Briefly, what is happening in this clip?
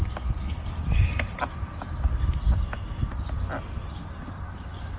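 Scattered clicks and knocks of hands working on a hard plastic tool box lid, pressing a small round LED marker light into its drilled hole.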